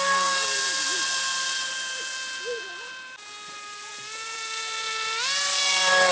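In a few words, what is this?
RC airboat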